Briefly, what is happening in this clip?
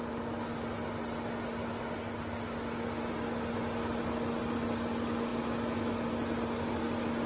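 Hinode flat-bed grain dryer's burner and blower fan running steadily after ignition.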